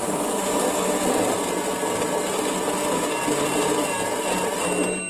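Toy microwave running, a loud steady motor whir that cuts off shortly before the end as its timer reaches zero.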